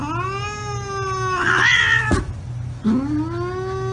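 A cat yowling in two long, drawn-out calls, each rising in pitch and then holding; the first turns harsh near its end and is followed by a short sharp knock.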